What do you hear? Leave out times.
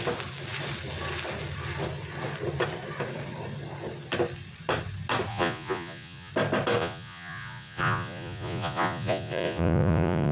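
Wooden spatula stirring and fluffing cooked kodo millet upma in a metal kadai, scraping through the grains over a light sizzle.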